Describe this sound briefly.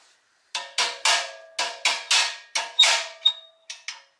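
Steel rod clinking and ringing against the pressed-steel frame of a 1950s Doepke Adams toy road grader as it is worked through the frame's pivot holes. The metal clinks come irregularly.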